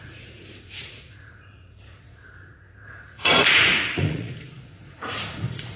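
A snooker shot: the cue strikes the cue ball with a sharp knock about three seconds in. A second knock follows under a second later as the ball hits another ball on the table.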